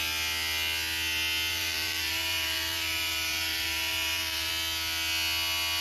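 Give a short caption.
A small electric motor on a bench test rig runs at a steady speed with a whine.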